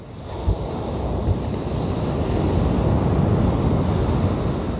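Ocean surf on a beach: a wave's wash swells in about half a second in, peaks and fades. Under it is a steady low rumble of wind on the microphone, with two short wind thumps.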